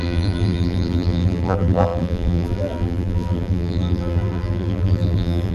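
Caged songbirds chirping faintly over steady market background noise, with one brief louder sound about one and a half seconds in.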